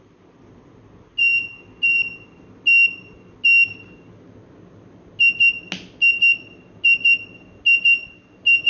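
The home-alarm buzzer on the Raspberry Pi breadboard gives four short high beeps a little under a second apart. It then sounds quick double beeps at a steady pace, marking the arming countdown. A single sharp click comes about five and a half seconds in.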